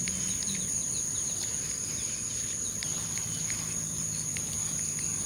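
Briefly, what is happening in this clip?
Steady high-pitched chorus of insects such as crickets at the water's edge, two unbroken high tones that never let up, over a low rumble and a few faint scattered clicks.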